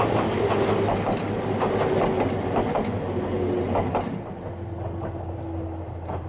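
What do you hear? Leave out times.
Ohmi Railway electric train (set 105F) approaching and running past: its wheels click over the rail joints above a steady whine.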